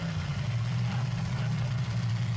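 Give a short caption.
Demolition derby cars' engines running loud, revving up and down as the cars push against each other.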